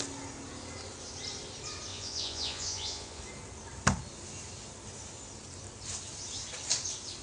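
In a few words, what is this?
bird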